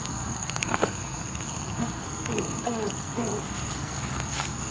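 Steady high-pitched drone of insects chirring, with one sharp click about a second in.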